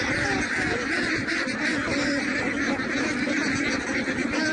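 A large flock of domestic ducks quacking continuously, many calls overlapping into a steady chatter.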